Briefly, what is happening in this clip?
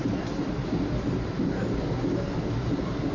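Inside a 1982 Comet IIM passenger coach moving at speed: steady rumble of the wheels running on the rails, with scattered sharp clicks and a steady hum that comes and goes.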